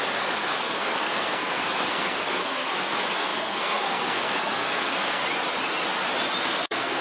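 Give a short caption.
Fast-flowing mountain river rushing over rocks: a steady, loud wash of white water.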